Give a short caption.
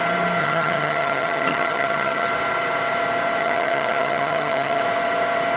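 Kiwa KUD-550FS gear-head drill press running at high spindle speed, a steady gear whine made of several held tones.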